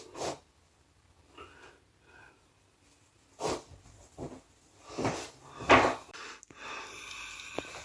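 Footsteps walking toward the microphone, four steps a little under a second apart and growing louder, after two brief soft rustles. A sharp click follows shortly after the last step.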